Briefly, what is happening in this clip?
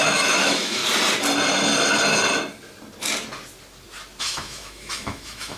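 Handling noise on a tabletop.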